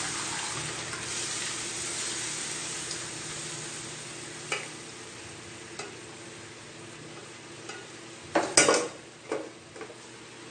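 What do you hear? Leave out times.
Chicken drippings poured through a wire mesh strainer into a hot wok.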